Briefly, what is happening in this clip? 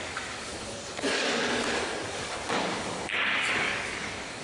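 Billiard balls clacking on a carom table: about six sharp clicks of cue on ball and ball on ball.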